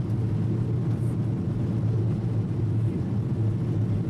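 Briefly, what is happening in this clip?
Airbus A330-200 cabin noise during the climb after takeoff: jet engines and rushing air heard from inside the cabin as a loud, steady low rumble.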